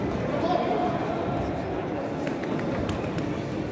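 Voices of futsal players and spectators talking and calling out in a reverberant sports hall, with a few sharp knocks of the ball being kicked on the court in the second half.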